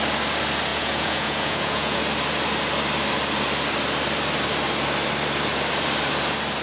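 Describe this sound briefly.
Cabin noise of a Cessna 152 in flight: its four-cylinder Lycoming engine and propeller running steadily under a loud hiss of rushing air, with a faint steady low hum.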